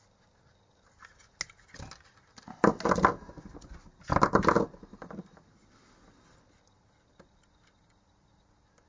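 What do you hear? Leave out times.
Tools being handled on a workbench: a few short clattering, scraping noises.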